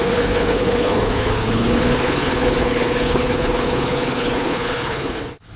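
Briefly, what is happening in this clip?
Jeep Wrangler's engine working under load as it crawls up steep slickrock.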